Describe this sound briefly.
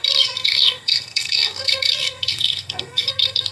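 Recorded edible-nest swiftlet calls, a mating-call lure track for swiftlet houses, played through the horn tweeters of a USB audio player: rapid, high chattering chirps and twitters in quick bursts, over a steady low hum.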